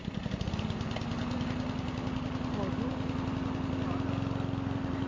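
A small engine running steadily: a constant hum with fast, even pulsing.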